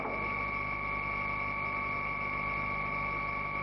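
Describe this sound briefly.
Electric turning gear slowly rotating a Wärtsilä diesel engine's camshaft: a steady hum with a high whine.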